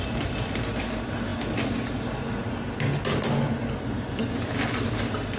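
Plastic bag crinkling and rustling as it is opened and handled in a stainless steel bowl, with scattered clicks and a couple of sharper knocks about three seconds in.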